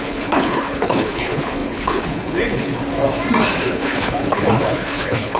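Tennis balls being struck and bouncing during a rally, sharp knocks about five times at irregular intervals, over a murmur of spectator voices.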